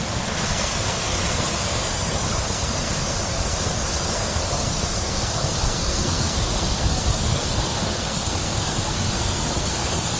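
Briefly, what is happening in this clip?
Water of an ornamental garden cascade falling steadily over concrete tiers and stone steps into basins, a constant rush of falling water.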